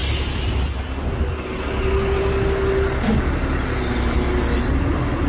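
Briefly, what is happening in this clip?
Wrecker tow truck's engine running, with its hydraulic wheel-lift being worked from the control levers.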